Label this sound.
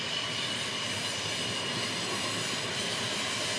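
train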